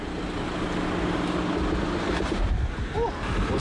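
A Škoda car idling with its air conditioning blowing, a steady hum, heard with the driver's door open. A dull thump comes about two and a half seconds in.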